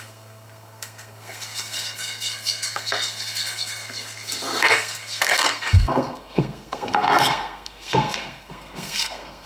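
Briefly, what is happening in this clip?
Irregular scraping and rubbing strokes of hand work on wood.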